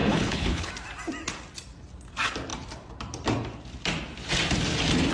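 A fist punching through a drywall partition: a sudden loud bang at the start, then crumbling and scraping of the broken plasterboard, with several sharp knocks as the hand works through the hole.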